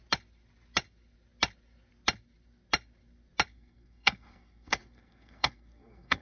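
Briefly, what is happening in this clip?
A short-handled hammer striking the top of a copper rod over and over, driving it into the ground.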